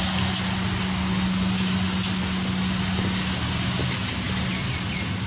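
A car driving slowly away over a steady low hum of road ambience, with a few light clicks in the first couple of seconds.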